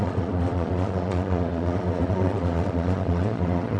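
Restored PCC electric streetcar running along its track, heard from on board: a steady low rumble of motors and wheels on the rails, with a few faint clicks.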